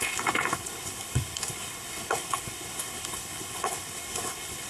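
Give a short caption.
Wood campfire crackling with scattered sharp pops.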